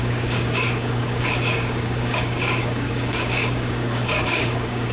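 Kitchen knife slicing fresh basil leaves on a wooden cutting board: soft, irregular cuts about two a second, over a steady low hum.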